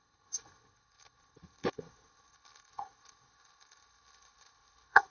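A few separate knocks and thuds, sharpest about half a second in and loudest near the end, as a pot is set on a glass-ceramic cooktop and seasoned chicken drumsticks are dropped into its hot oil. A faint hiss runs behind them from about half a second in.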